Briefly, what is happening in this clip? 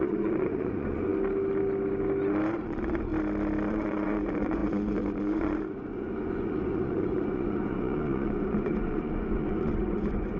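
Speedboat engine running hard, its pitch rising and falling several times as the throttle changes, over rushing water.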